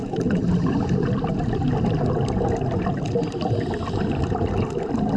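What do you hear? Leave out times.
Water rushing and gurgling around an underwater camera during a reef dive, with a faint steady hum underneath.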